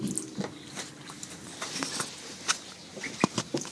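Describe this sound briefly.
Ducklings drinking and dabbling at a plastic water cup and pecking at feed: quick, irregular clicks and taps of their bills with small drips and splashes of water.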